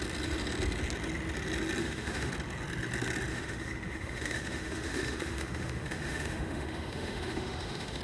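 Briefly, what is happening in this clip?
Segway Navimow i105N robot lawn mower running as it drives and cuts grass: a quiet, steady electric motor hum with a faint high whine.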